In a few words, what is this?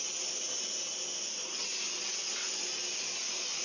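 steam cleaner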